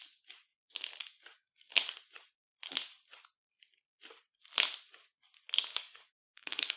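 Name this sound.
slime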